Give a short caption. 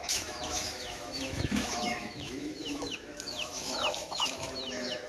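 Chickens clucking with a rooster crowing, over many short, high bird chirps.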